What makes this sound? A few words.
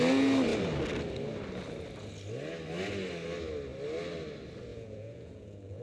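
snowmobile engine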